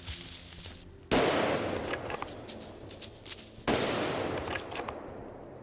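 Two hunting-rifle shots about two and a half seconds apart. Each is a sharp crack followed by a long echo through the woods that fades over about two seconds.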